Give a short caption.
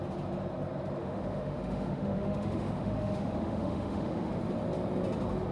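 Mercedes-Benz O530G Citaro articulated city bus heard from inside on the move: the engine runs steadily with a rumble of rolling noise.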